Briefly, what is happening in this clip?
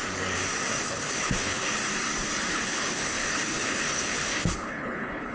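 Gravity-feed HVLP spray gun hissing steadily as it atomises top coat at about 2 bar, with three sharp knocks along the way.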